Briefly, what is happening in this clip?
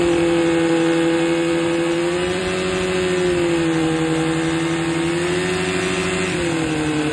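Outboard motor running at speed on a jon boat in shallow water, its propeller surfacing, the blades breaking the surface and throwing spray, with a hiss of water under the engine note.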